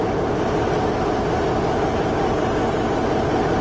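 Steady machinery drone aboard a research ship: a constant hum under an even rushing noise, unchanging throughout.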